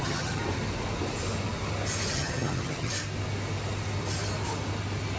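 Poultry-processing machinery running with a loud, steady low hum, broken several times by short scraping, hissing bursts.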